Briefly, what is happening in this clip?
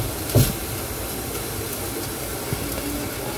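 Steady hiss and low hum from the stovetop while oil heats in a nonstick pan.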